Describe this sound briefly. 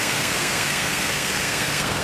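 Steady rushing wind noise from the airflow in gliding flight, even and unbroken, with a faint low hum beneath it.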